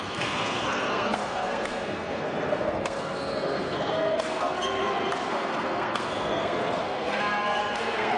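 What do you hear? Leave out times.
Badminton rally.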